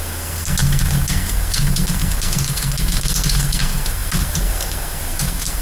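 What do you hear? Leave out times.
Typing on a computer keyboard: runs of quick keystrokes with short pauses between them, over a low steady hum.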